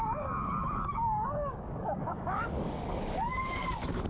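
Riders screaming while shooting down an enclosed water slide, over a steady rush of water and rumble of the tube. One long scream rises and falls about three and a half seconds in.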